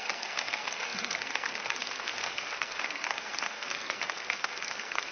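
A large audience applauding steadily, the clapping easing off slightly near the end.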